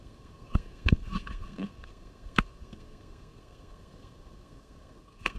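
Footsteps crunching on a rocky, gravelly trail, with a few sharp knocks on stone in two bursts, one about half a second in and one near the end.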